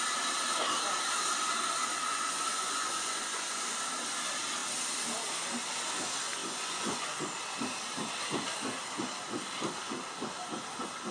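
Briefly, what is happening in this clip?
Steam tank engine (GNR Class N2 0-6-2T) hissing steam steadily.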